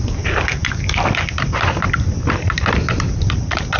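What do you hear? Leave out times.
Metal spoon beating raw eggs in a plastic bowl.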